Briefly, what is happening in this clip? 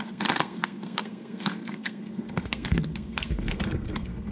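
Irregular light clicks, taps and crinkles of a plastic vacuum-sealer bag being handled and lined up in a countertop vacuum sealer.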